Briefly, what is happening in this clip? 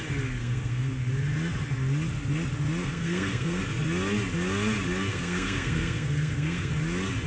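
Snowmobile's two-stroke engine running under load, revving up and down over and over as the throttle is worked.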